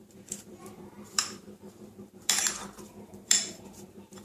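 A steel spoon stirring soaked rice in a bowl, soft scraping through the grains, with four sharp clinks of the spoon against the bowl about a second apart.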